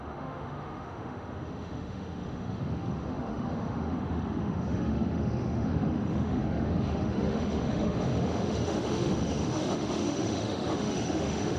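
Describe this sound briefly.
Irish Rail 071 class diesel locomotive, with its EMD V12 two-stroke engine, running past.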